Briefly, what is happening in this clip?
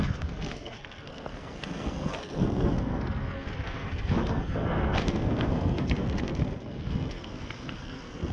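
Wind rushing over a helmet or handlebar action-camera microphone as a full-suspension mountain bike descends a dirt trail fast, with tyres rolling on packed soil and leaves and the bike knocking and rattling over bumps.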